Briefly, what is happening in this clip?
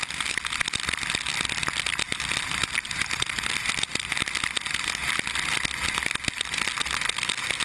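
Steady rush of wind and road spray on a motorcycle-mounted camera riding a highway in heavy rain, with a dense ticking of raindrops hitting the camera and the motorcycle's engine running underneath.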